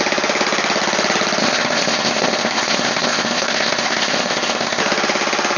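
Honda GX160 single-cylinder four-stroke petrol engine running slowly, at about 1000 rpm on an adjusted governor, with an even firing beat. It drives a DC dynamo that is feeding a 200-watt lamp through an inverter.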